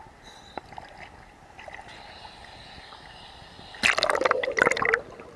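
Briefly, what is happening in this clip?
Sea water lapping and gurgling around a camera held at the surface.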